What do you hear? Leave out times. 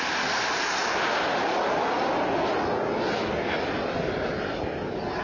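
KingTech K-170 model turbine engine of a Skymaster Hawk 100 RC jet running at high power through its takeoff run and climb-out.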